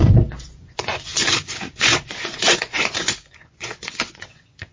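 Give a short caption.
Scissors snipping open a wet plastic food pouch, with crackling and crinkling of the plastic as it is handled.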